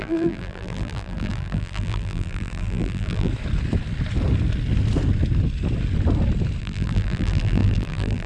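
Wind buffeting the microphone with a low, uneven rumble while riding a bicycle at speed, steady throughout; a brief voice sounds just under half a second in.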